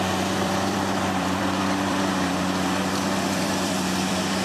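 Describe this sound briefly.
Diesel engine of a Caterpillar wheel tractor running steadily under load as it pulls a MEGA MES34 elevating scraper through a loading pass, with the noise of the cutting edge and elevator working the dirt into the bowl.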